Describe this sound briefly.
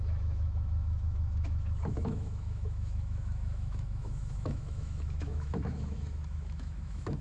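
Canoe being paddled, with a steady low rumble and an occasional sharp knock of the wooden paddles against the canoe, about seven in all at uneven gaps.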